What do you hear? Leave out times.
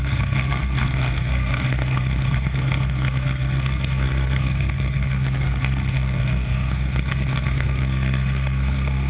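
Small mini race car's engine running hard at a steady high speed, heard on board.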